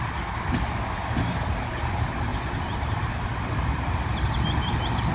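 A locomotive approaching slowly along the track, heard as a low, steady rumble.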